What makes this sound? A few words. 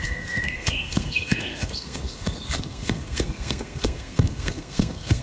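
horse hooves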